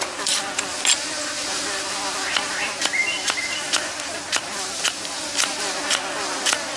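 Kitchen knife slicing through ginger root onto a wooden chopping block: a crisp knock with each cut, about two a second from about two and a half seconds in, after a couple of lighter knocks while the root is peeled.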